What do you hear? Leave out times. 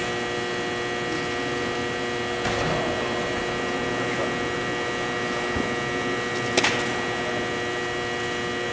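Steady hum made of several fixed tones, the room tone of a large indoor practice hall.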